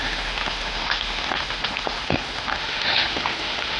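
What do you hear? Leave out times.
Rain falling steadily, with scattered sharp ticks of individual drops.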